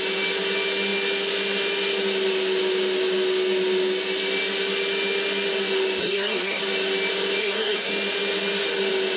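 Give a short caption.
Canister vacuum cleaner running steadily as its wand nozzle is worked over fabric sofa upholstery: a constant motor whine that wavers slightly in pitch.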